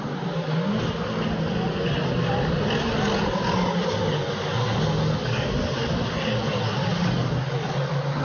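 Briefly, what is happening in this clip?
Several 2-litre saloon stock cars racing around the oval, their engines running continuously and overlapping, with revs rising and falling.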